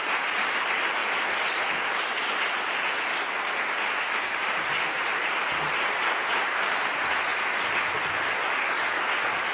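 Audience applauding steadily, a sustained round of clapping that starts at once and keeps going, welcoming a speaker to the lectern.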